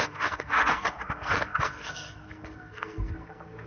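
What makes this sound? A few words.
rustling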